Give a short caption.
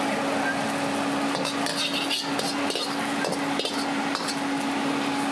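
Metal ladle scraping and clinking in a wok, sweeping out the last bits after a batch of fried rice noodles.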